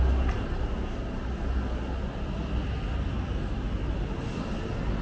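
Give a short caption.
Motor traffic on a city street. A vehicle passes close.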